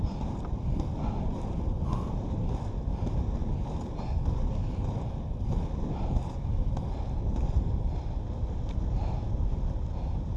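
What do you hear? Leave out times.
A headwind buffeting the microphone in a steady low rumble, over inline skate wheels rolling on asphalt.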